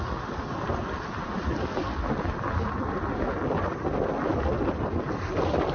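Wind buffeting a microphone held out of a moving car's window, a heavy, uneven rumble, mixed with the car's road noise.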